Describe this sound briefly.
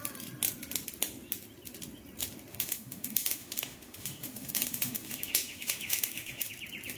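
Small wood campfire crackling, with frequent sharp pops and snaps over a low rustle of flames.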